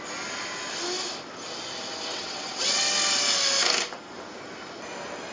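Cordless drill-driver driving into a vinyl-covered plywood board: a short, quieter run early on, then a louder run with a motor whine from about two and a half seconds in that winds down and stops about a second later.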